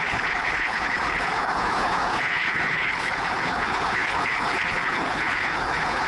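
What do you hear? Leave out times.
Steady wind rushing over an action camera's microphone on a bicycle riding at about 40 to 50 km/h, with the tyres running on asphalt.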